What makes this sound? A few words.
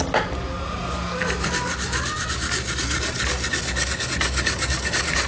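brush scrubbing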